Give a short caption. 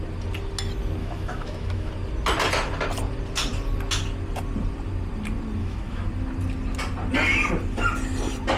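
A person eating ramen: chopsticks and a spoon clink now and then on ceramic bowls, with short slurping mouth noises, over a steady low hum.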